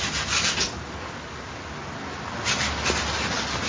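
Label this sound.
paintbrush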